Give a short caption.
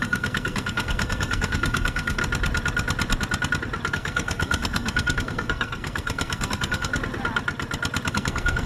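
Kubota walking tractor's single-cylinder diesel engine running steadily under load as it drives the tractor through thick mud.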